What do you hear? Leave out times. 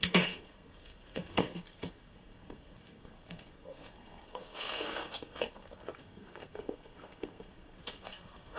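Close-up eating sounds: chewing mouthfuls of spicy ramen noodles, with several longer noisy bursts and a few sharp clinks of a metal fork against the plate.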